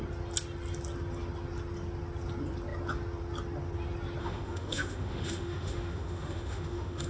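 Close-miked mouth sounds of someone eating satay: chewing with scattered sharp, wet clicks and smacks, over a steady low hum.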